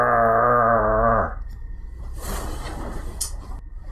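A man's deep, drawn-out groan in imitation of Frankenstein's monster, held on one steady pitch and stopping about one and a half seconds in. It is followed by a quieter rustle of handling with a short click near the end.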